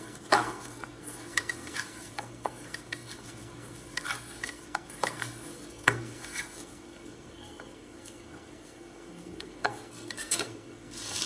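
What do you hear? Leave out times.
Hands mixing crumbly rice-flour dough in a stainless steel bowl: scattered clinks and knocks of fingers and bowl against metal.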